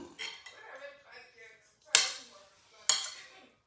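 A metal fork clinks twice against a ceramic bowl, about a second apart, sharp and ringing briefly, while someone eats from it. A short murmur of voice comes at the start.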